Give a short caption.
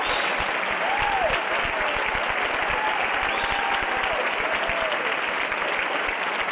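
Large audience applauding steadily and at length in a concert hall, with a few voices calling out now and then over the clapping.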